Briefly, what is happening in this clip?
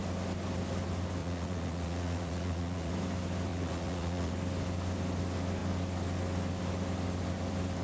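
Motorboat engine running steadily at speed while towing a water skier, a constant drone, with the rush of the wake and wind noise.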